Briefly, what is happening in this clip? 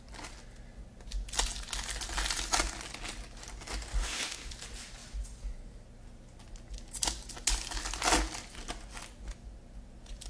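Foil trading-card pack wrappers crinkling and tearing open, with cards being slid and shuffled by hand, in irregular bursts with short pauses between.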